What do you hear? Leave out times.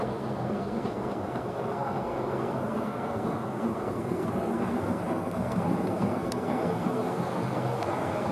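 A model railway locomotive and its coaches running on the track: a steady whirring and rolling of the motor and wheels on the rails, growing gradually louder as the train comes past.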